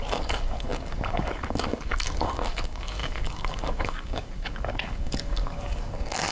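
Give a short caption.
Crunching and chewing of crisp deep-fried Vietnamese spring rolls (chả giò) wrapped in lettuce and herbs, picked up close on a clip-on microphone: a dense, continuous run of sharp crackly crunches with each bite and chew.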